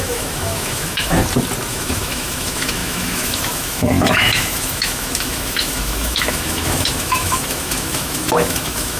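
Light kitchen handling sounds as fresh spinach leaves are placed on an egg roll wrapper and the wrapper is folded by hand: scattered soft taps and clicks, a brief rustle about halfway through, and a sharper tap near the end.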